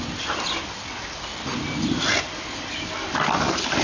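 Two dogs, a Dogue de Bordeaux and a boxer, play-fighting: a low, rough growl about two seconds in, then a loud, sudden burst of rough-play noise near the end as they grapple.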